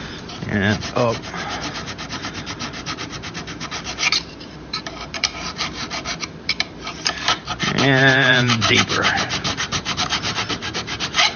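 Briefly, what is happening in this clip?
Hand file rasping back and forth across the bit of an antique bit key clamped in a vise, in rapid repeated strokes with a few short pauses. The strokes are deepening a cut in the key's bit so that it clears a lever in the lock.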